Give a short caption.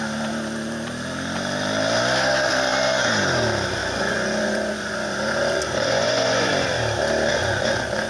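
Can-Am Renegade 500 ATV's single-cylinder engine revving in repeated throttle bursts, its pitch rising and falling with each one as the quad spins its tires through deep snow.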